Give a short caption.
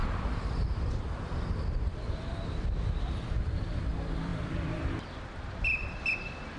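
Short, sharp blasts of a hand-held whistle, blown as a command to stop and not cross.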